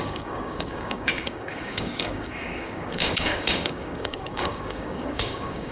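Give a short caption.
Scattered short clicks and taps over a quiet background.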